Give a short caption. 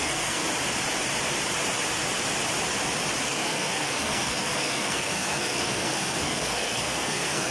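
Heavy rain falling, a steady even hiss.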